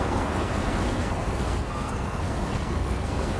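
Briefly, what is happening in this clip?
Steady rain falling on leafy shrubs, an even hiss with a low rumble beneath it. A few brief high chirps come through now and then.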